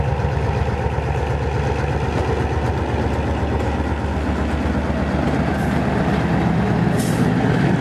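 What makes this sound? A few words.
diesel locomotive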